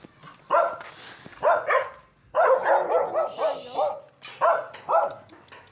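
A dog barking repeatedly in short bursts with brief pauses, including a quick run of barks about two and a half seconds in.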